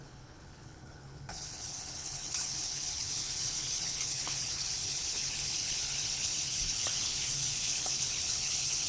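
Butter melting and sizzling in a hot frying pan: a steady high hiss that comes in about one and a half seconds in, with a few faint ticks over it.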